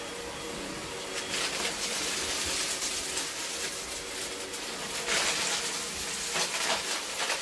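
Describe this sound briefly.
Hoover Breeze Evo upright vacuum cleaner running steadily.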